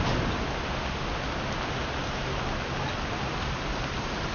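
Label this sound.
rain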